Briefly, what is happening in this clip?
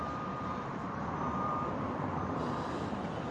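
Steady street traffic noise.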